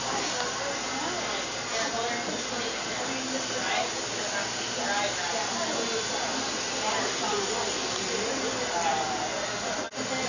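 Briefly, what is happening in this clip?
Indistinct voices talking over a steady hiss, with three brief dropouts in the sound.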